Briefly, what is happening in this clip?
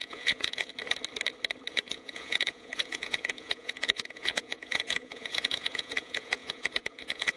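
Heavy rain falling: a dense, irregular patter of drops over a steady high-pitched hum.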